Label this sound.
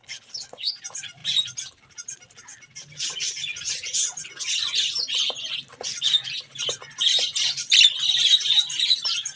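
budgerigar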